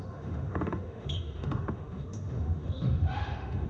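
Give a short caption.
Indoor volleyball rally on a gym court: the ball is struck with sharp smacks, and players shout calls.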